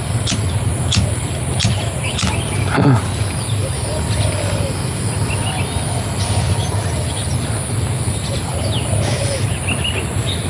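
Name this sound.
clicks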